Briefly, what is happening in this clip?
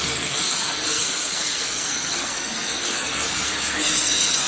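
Steel fabrication work on excavator buckets: a continuous harsh hiss and rasp from metalworking tools that swells and dips.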